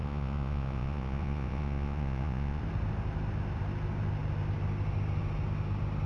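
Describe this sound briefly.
Piper PA28-161 Warrior's four-cylinder Lycoming engine and propeller running steadily on final approach, heard inside the cabin with airflow noise.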